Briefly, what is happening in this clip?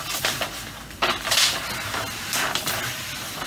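A flat plastic tool rubbed and pressed across the plastic film of a diamond-painting canvas in short irregular strokes.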